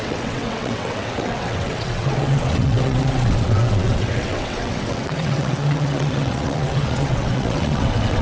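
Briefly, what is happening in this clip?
Busy street ambience.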